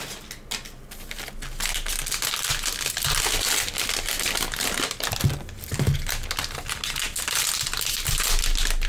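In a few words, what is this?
card pack wrapper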